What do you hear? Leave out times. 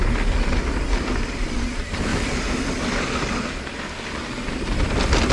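Mountain bike rolling down a dirt trail: tyres crunching over dirt and rocks and the bike rattling, with wind rushing over the camera microphone.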